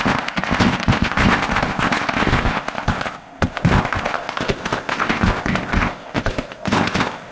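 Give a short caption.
Staged battle gunfire, most likely blanks: rifle and automatic-weapon shots in rapid, near-continuous succession.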